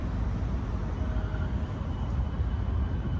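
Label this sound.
traffic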